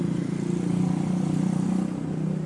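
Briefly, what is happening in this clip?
Jet engines of a Boeing 737 climbing out after takeoff.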